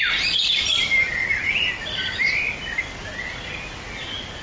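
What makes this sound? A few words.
bird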